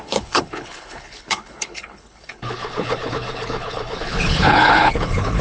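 A few sharp clicks, then a mini truck's small engine starts about two seconds in and runs steadily. The truck is a supercharged Daihatsu Hijet.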